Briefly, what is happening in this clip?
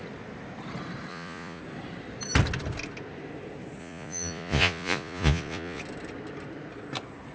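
Metal storm door being pushed open against a snow drift.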